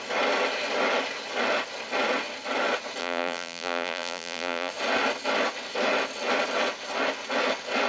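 Oxy-acetylene torch flame hissing steadily against a copper refrigerant line while a joint is brazed, its level swelling and fading about twice a second as the flame moves.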